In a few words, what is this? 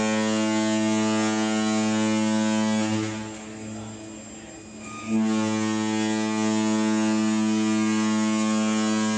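ship horn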